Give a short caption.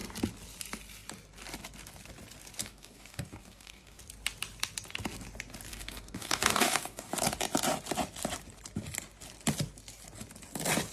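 Packing tape being picked at, peeled and torn off a cardboard shipping box, with crinkling packaging and rustling cardboard.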